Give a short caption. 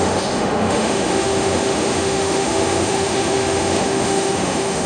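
Hand-held plasma cutter cutting through the welds of rusted steel hull plate: a loud, steady hiss and buzz over a low hum.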